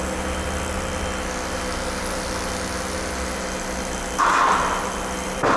Gerüstbau. Große Bergstraße. 07.10.2009 - Renovierungsarbeiten am Forum Altona
Altona, Hamburg, 7 October 2009, ~13:00